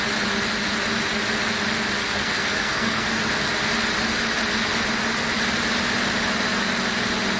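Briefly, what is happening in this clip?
DJI F450 quadcopter's brushless motors and propellers buzzing steadily in flight, heard from a camera mounted on the frame.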